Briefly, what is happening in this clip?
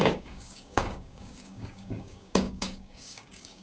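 Soft yeast dough being handled on an oiled countertop: squished and rolled into a log by hand.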